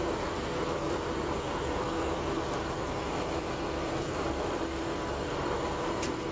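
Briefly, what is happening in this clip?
Ship's engine running steadily with a constant hum, over the rush of churning water along the hull.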